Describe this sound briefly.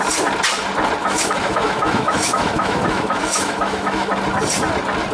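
Old stationary diesel engine with a large flywheel running slowly.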